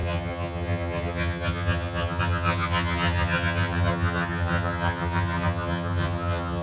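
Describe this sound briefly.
A dog panting quickly.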